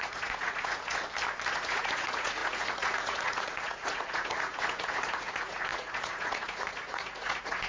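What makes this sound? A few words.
applause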